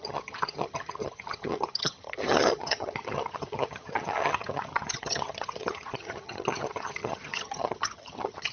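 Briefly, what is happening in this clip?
Close-miked chewing of soft jackfruit and toddy palm fruit: a continuous run of wet mouth clicks and smacks with no break.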